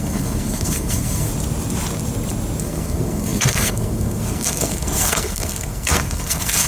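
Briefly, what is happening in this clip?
Gear being unpacked from a canvas rucksack onto a ground sheet: rustling of canvas and plastic packaging, with a few sharp clicks and knocks as items are set down.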